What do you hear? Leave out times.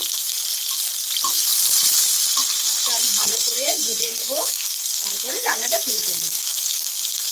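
Turmeric-coated fish pieces frying in hot oil in an aluminium kadai.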